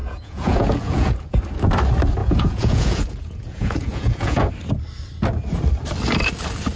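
Irregular rustling and knocking as a cardboard box of plastic-wrapped wooden beehive frame parts is handled.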